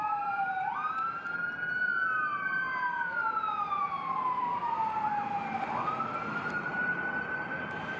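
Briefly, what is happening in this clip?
Fire engine sirens.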